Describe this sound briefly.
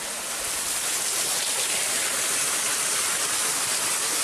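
Small waterfall cascading down rocks.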